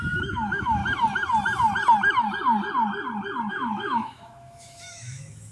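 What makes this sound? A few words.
siren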